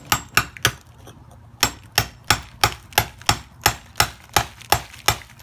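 Metal hammer tapping a steel chisel set against a lava rock, trimming an uneven ridge off it to get it flat: a quick run of five sharp metal clinks, a short pause, then a steady run of about a dozen, about three a second.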